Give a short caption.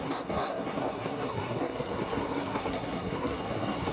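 Diesel locomotive horn sounding a series of blasts with short gaps between them over the running noise of the passenger train.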